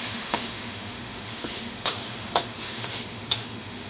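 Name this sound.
wok frying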